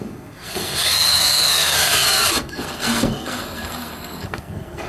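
Cordless drill driving a screw, its whine falling slightly in pitch as it loads up and then stopping abruptly after about two seconds. A sharp knock follows about half a second later.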